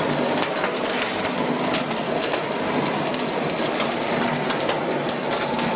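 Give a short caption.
Horizontal rotary carbonization furnace machinery running: a steady motor and gearbox hum with continuous irregular rattling and clatter from the turning drum and its drive.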